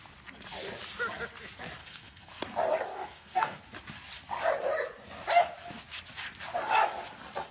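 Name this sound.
dog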